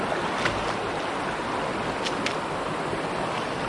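Shallow creek running over a rocky riffle: a steady rush of moving water, with a few faint ticks about half a second in and again just past two seconds.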